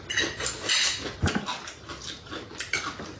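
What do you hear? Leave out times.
People eating: chewing and crunching of food with light clicks of chopsticks and dishes, a string of short, sharp sounds.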